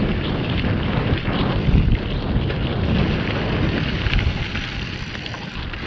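Wind buffeting an action camera's microphone as a mountain bike rolls over a dirt trail, with scattered small clicks and rattles. It eases for a moment and swells again near the end.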